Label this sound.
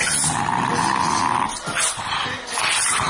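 dog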